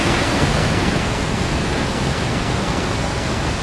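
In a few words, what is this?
waterfall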